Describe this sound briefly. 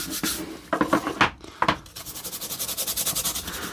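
Small stiff brush scrubbing the wet plastic housing halves of a DeWalt impact wrench: quick back-and-forth scratchy strokes, with a few sharper knocks as the housing is shifted.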